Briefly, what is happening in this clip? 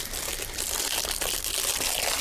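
Crinkling and tearing of packaging being handled.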